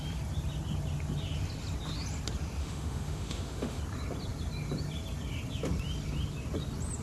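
Small birds chirping repeatedly over a steady low rumble of outdoor background noise, with a few faint knocks.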